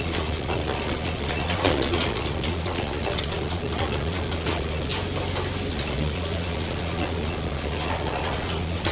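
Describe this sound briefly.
Fishing boat's engine running with a steady low drone, with scattered knocks and clatter over it.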